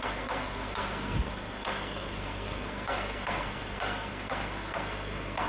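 Irregular sharp taps and clicks, about two a second with a short pause in the middle, typical of someone writing on a board by hand.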